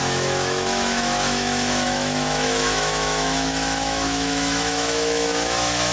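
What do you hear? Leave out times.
Carbureted V8 engine running on a water-brake engine dynamometer.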